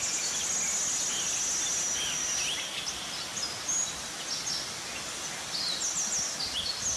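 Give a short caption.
Several birds chirping and calling over a steady hiss of background noise. Long high trills come in three stretches.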